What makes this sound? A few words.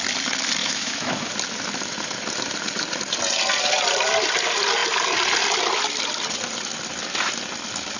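running water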